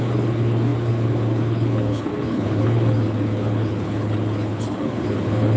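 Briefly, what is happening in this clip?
Hino 260 JD dump truck's diesel engine running under way, heard from inside the cab, with a loud low drone that cuts in and out.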